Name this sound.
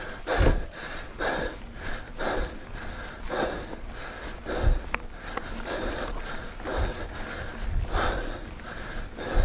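breathing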